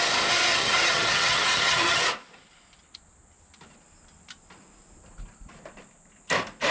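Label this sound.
power drill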